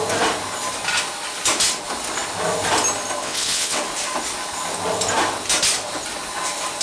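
Steel bars clanking against each other and the metal chute as they are handled at an induction heating furnace: repeated irregular metallic clanks, about one a second, over a steady noisy background with a faint steady tone. The sound cuts off abruptly near the end.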